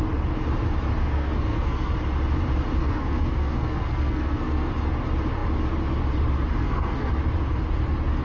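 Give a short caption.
Steady road noise of a car cruising at highway speed, heard from inside the cabin: a continuous low rumble of tyres and engine with a faint steady hum.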